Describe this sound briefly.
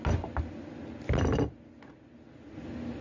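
Four sharp knocks and bumps, the third a little longer, over a steady low hum that drops away for a moment after the third knock.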